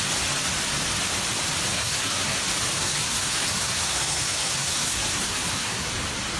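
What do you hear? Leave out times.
Rifle Falls waterfall pouring down in a steady, loud rush of falling water.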